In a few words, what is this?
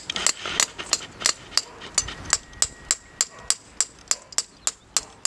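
hammer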